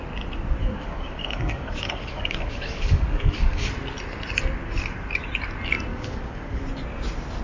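Black kittens crunching dry kibble: a quick, irregular run of small crisp crunches. There are a few low thumps about three seconds in.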